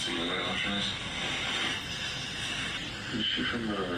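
A man mumbling in his sleep, an overnight recording from a sleep-tracking app played back through a phone speaker, with a steady hiss under the indistinct words.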